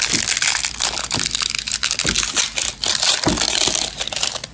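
Foil wrapper of a Pokémon booster pack crinkling and tearing as the pack is opened by hand, a dense run of sharp crackles that dies down near the end.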